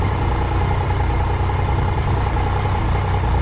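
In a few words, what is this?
motorcycle engine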